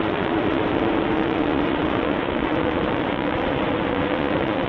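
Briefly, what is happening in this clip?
Snowmobile engine running at trail speed, heard from on board the sled.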